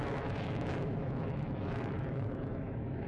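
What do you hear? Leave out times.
F-16 fighter's jet engine on afterburner, a loud steady rumble as the jet climbs away.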